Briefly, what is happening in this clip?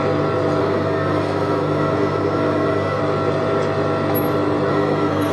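Sewing machine's motor humming steadily while the fabric is turned at the needle.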